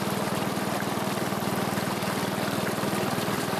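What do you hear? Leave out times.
A small wooden boat's motor running steadily with a constant low hum, mixed with water washing along the hull.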